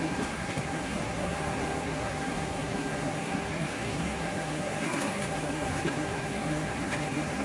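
Steady hum and whine in the cockpit of a Boeing 737-800 standing at the gate, from its running systems and air supply, with a few faint clicks.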